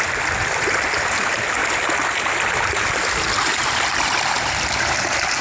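Shallow stream running over a stony riverbed: a steady sound of flowing water.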